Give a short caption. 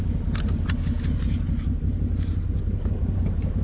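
Can-Am Maverick Sport side-by-side's Rotax V-twin engine running under way.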